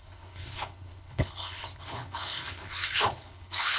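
Hardcover picture book being opened and its pages turned by hand: faint paper rustling and light taps, then a louder page swish near the end.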